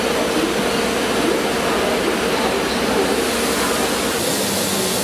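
Steady rushing noise inside a passenger railway coach, typical of the train running. Near the end the low rumble drops away and a steady low hum comes in.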